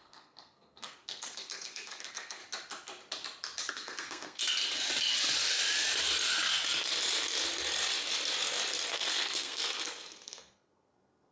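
A long chain of toy dominoes toppling one after another. It starts as a few separate clicks, speeds up into a fast run of clicking, and about four seconds in becomes a dense, louder clatter that cuts off suddenly near the end.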